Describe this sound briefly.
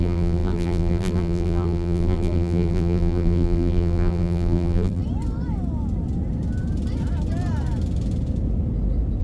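Airliner cabin noise.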